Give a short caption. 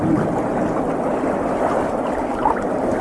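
Steady rush of bubbling, gurgling water.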